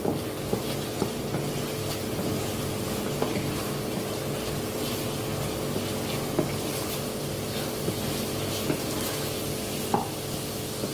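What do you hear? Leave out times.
Wooden spatula stirring chicken in sauce in a stainless steel pot, with scattered short taps and scrapes against the pot over a steady sizzle and a low steady hum.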